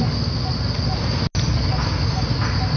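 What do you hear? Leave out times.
Insects droning steadily at a high, even pitch.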